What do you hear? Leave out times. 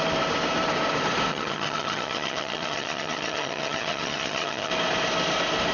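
Steady running noise of machine-shop machinery, with a constant mid-pitched whine on top that fades in and out.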